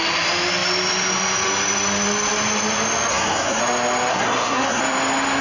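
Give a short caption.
Four-rotor Mazda rotary engine with a GT60 turbocharger running under load on an engine dyno.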